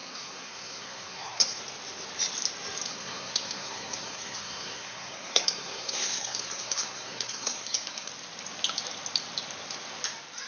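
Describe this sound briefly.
Batter-coated egg pieces deep-frying in hot oil in a kadai, a steady sizzle with scattered pops and crackles.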